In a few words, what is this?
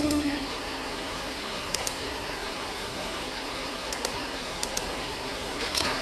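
laptop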